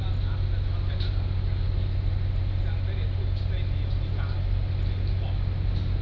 Road Construction, Dogs barking